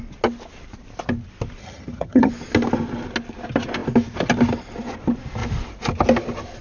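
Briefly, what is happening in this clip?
Irregular clicks and knocks, a few of them louder, over a faint low hum that comes and goes.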